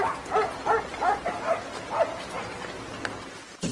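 A dog barking, about seven quick barks in the first two seconds, then fading. A knock on a wooden door comes right at the end.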